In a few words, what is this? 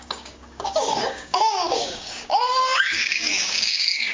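baby laughter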